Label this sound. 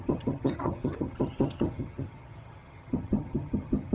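tapping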